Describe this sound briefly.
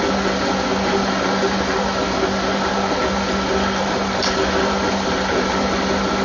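Sous vide immersion circulator running in a toilet bowl of water: a steady hum of its motor and pump with water churning.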